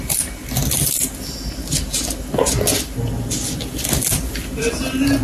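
Parrots biting into raw carrots: a scattering of short, sharp crunches and snaps from their beaks breaking off pieces, faint overall.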